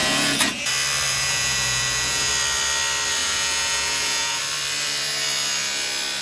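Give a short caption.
Corded angle grinder with a thin cutting disc running and cutting through a polyester wall panel: a steady motor whine over grinding noise.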